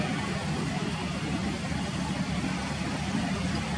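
Jet engines of an Airbus A320-family airliner running steadily as the aircraft rolls along the runway: an even rushing noise over a low hum, with no rise in thrust.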